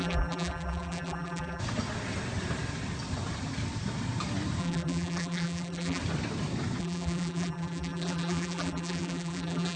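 Motorised overhead bay door opening: the opener motor starts abruptly and runs steadily while the door rolls up, with scattered clicks and rattles from the door.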